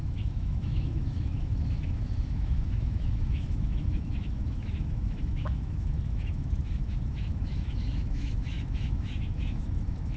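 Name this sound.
duck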